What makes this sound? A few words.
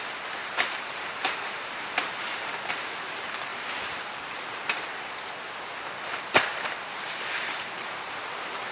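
rustling and knocks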